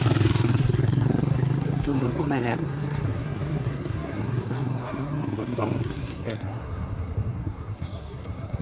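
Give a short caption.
Motor vehicle engines running past, swelling louder a few times, with indistinct voices of people talking in the background.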